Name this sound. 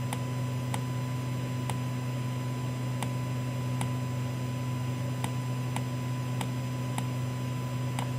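electrical hum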